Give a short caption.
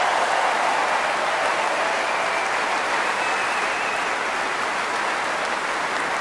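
Large stadium crowd applauding steadily, a dense wash of clapping that slowly gets quieter.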